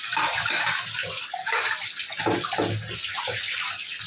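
Tap water running and splashing onto a pressure cooker lid being rinsed in a steel sink. Several sharp clatters of metal come through the steady splashing, about four of them in the first two and a half seconds.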